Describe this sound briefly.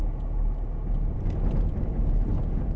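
Vehicle engine and tyre noise heard from inside the cabin.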